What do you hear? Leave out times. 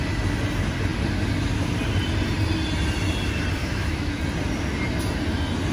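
Double-stack container well cars of a BNSF intermodal train rolling past at speed: a steady, loud rumble of steel wheels on rail, with faint high wheel squeals drifting in and out.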